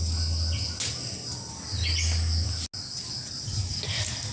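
Insects chirring steadily at a high pitch, with a few sharp clicks and a low rumble twice in the first three seconds. All sound cuts out for an instant about three seconds in.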